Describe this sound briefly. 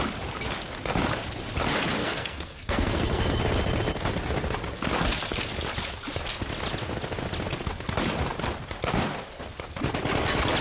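Sustained battle gunfire from many rifles: shots overlapping in dense volleys.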